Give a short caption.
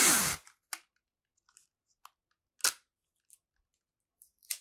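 Clear adhesive tape (Scotch tape) pulled off the roll with a loud tearing rip and cut on a dispenser's small metal teeth.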